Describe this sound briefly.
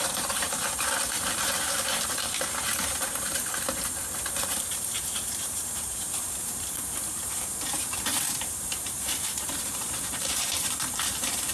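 Kinkuma Syrian hamster gnawing a scrap of paper and rummaging through crinkled shredded-paper bedding.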